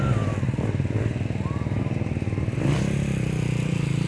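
Dirt bike engine idling with a steady, fast beat, picking up slightly about three seconds in.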